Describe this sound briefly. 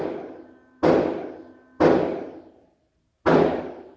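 Gunshots at an indoor shooting range: about sixteen irregularly spaced shots, some in quick runs of two or three, each trailing off in a short echoing decay. A steady hum of several tones sits underneath between the shots.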